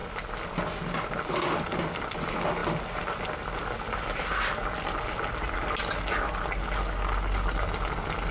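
Beef and onion sauce simmering in an open pressure-cooker pot while a spoon stirs it, with a few light clicks of the spoon against the pot, the loudest about a second in.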